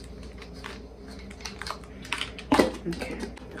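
Light clicks and rustles of small items being handled close to the microphone, quickening after a quiet start, with one louder knock a little before the end: picking up and handling small grooming tools such as a brow spoolie.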